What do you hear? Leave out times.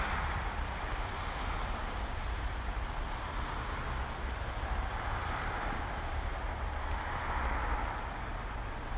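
Steady outdoor background noise.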